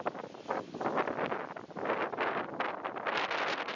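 Gusty wind buffeting the microphone, heard as an irregular, unbroken run of noisy rustling bursts.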